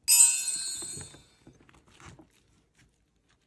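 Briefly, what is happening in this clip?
Salted napa cabbage halves being pressed and packed into a plastic container: soft rustling and crunching of the wet leaves.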